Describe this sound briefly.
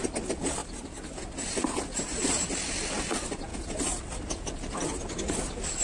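Soft scratching and small ticks of an embroidery needle and thread being pulled through cloth held in a plastic hoop.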